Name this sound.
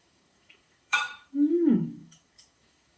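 cutlery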